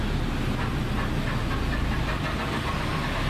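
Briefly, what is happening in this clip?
Toyota Hilux 3.0 D-4D four-cylinder turbodiesel, fitted with a diesel-CNG dual-fuel kit, pulling under load on a chassis dynamometer as the revs climb from about 1,100 to 4,500 rpm.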